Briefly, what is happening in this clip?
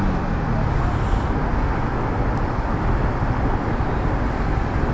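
Yamaha MT-15's single-cylinder engine on its stock exhaust, heard from the rider's seat while riding.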